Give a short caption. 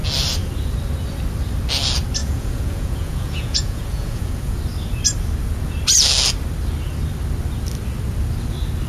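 Short harsh calls and sharp clicks from a small flock of dark songbirds feeding on the ground, scattered and irregular.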